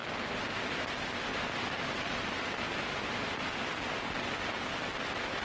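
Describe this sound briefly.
Steady hiss of an old film soundtrack, with a couple of faint clicks.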